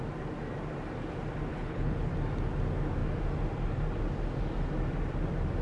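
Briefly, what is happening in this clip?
A steady low rumble that grows louder.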